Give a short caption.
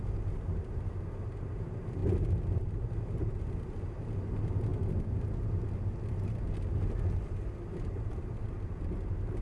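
Car driving along a road: a steady low rumble of tyres and engine.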